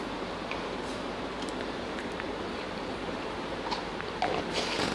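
A spoon scooping ginger-garlic paste out of a jar into a small steel bowl, making a few faint clicks and scrapes over a steady background hiss.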